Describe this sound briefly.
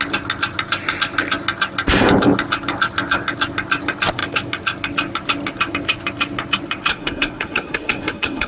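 Small two-cylinder model Stirling engine running on the heat of a spirit-burner flame, its mechanism clicking rapidly and evenly with each turn of the flywheel.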